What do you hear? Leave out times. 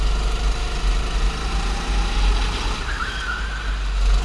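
Go-kart engine running at speed. Its pitch rises and falls repeatedly as the kart accelerates out of the corners and lifts off into them.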